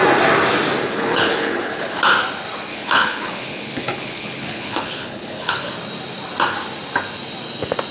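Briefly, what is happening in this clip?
Kitchen knife cutting small potatoes on a wooden chopping board.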